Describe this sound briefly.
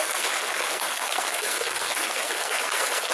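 Small mountain creek running over rocks: a faint, steady rush of flowing water.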